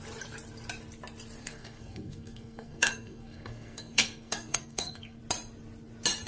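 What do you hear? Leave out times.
Wet soaked poha and water pouring softly from a glass bowl into a stainless-steel mesh strainer.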